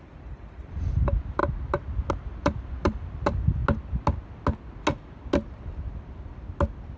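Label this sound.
wood chopping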